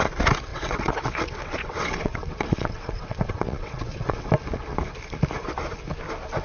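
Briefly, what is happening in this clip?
Irregular knocks and rattles of an action camera strapped to a Siberian husky as the dog trots over grass, its steps and movement jolting the mount.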